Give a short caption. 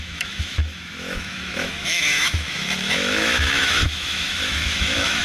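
Motocross bike engine under race load, heard close up, revving up and dropping back again and again as the rider accelerates and shifts. Repeated short low thumps run underneath.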